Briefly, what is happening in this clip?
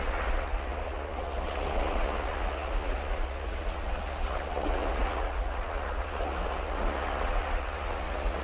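Small sea waves breaking and washing on the shore.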